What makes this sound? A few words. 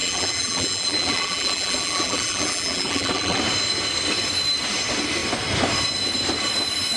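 freight train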